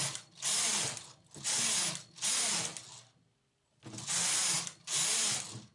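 Home knitting machine carriage swept back and forth along the metal needle bed, a clattering rattle in six separate passes of about half a second each, with a longer pause past the middle. These are the strokes that knit a row and then rows of waste yarn to take the piece off the machine.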